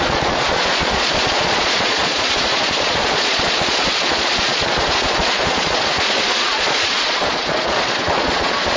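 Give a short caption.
Fireworks finale.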